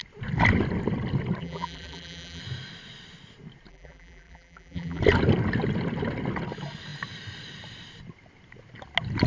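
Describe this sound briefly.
Scuba diver breathing through a regulator underwater: a hiss on each inhale.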